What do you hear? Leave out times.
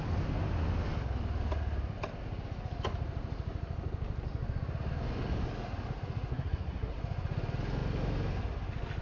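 Yamaha Grand Filano Hybrid scooter's 125 cc single-cylinder engine running at low riding speed, a steady low rumble with rapid pulsing.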